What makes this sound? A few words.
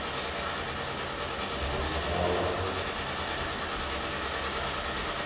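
room tone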